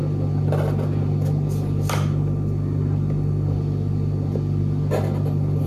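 Pen drawing lines on paper along a plastic set square, with a few light taps as the set square and pen are moved on the drawing board, over a steady low hum.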